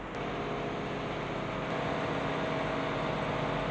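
Steady motor hum over rushing water from a vessel underway. A click comes about half a second in, after which the hum gets louder.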